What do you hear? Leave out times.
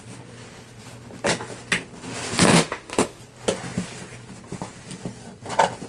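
A cardboard shipping box being opened and handled by hand.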